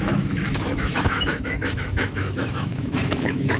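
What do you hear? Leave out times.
Husky sled dog panting quickly, close to the microphone.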